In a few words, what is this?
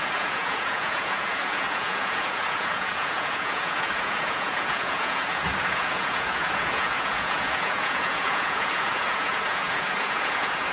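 rain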